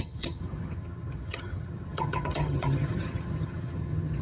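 A click-type torque wrench gives sharp metallic clicks, a pair near the start and a quick cluster of several about two seconds in. Each click-out marks a wheel lug nut reaching the wrench's set torque of 88.5 foot-pounds.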